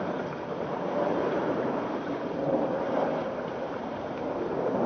recorded by the sea, near the temple od Poseidon in Sounio, Attica (Athens, Greece) with a ZOOM H5.
airplane, wind, field-recording, morning, sea, water, nature, waves